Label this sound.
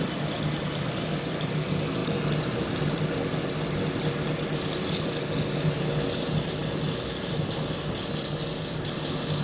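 belt sander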